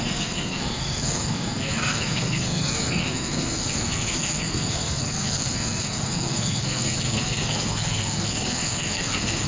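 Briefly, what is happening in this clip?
Insects calling outdoors.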